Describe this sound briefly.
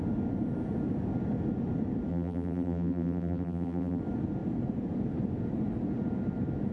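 Steady jet engine and airflow noise of an Airbus A321 heard inside the cabin on its approach, an even low rush with no change in level. A faint thin high tone comes and goes above it.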